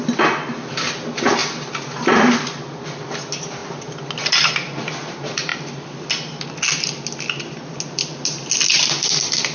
garlic press mincer